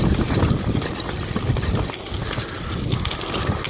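Bicycle rolling along a rough dirt road: tyres crunching over the surface, with light irregular ticking and rattling from the bike and a low wind rumble on the microphone.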